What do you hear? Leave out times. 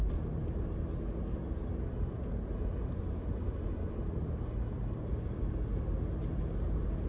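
Car driving at highway speed on a cleared road, heard from inside the cabin: a steady low rumble of tyres and engine.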